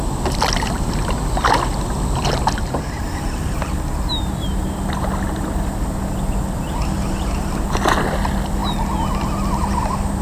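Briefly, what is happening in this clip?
Water sloshing and lapping around a small fishing boat.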